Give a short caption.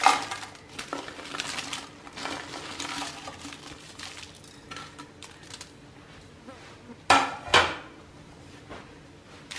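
Dried red chillies tipped into a non-stick frying pan and turned in it, clattering against the pan.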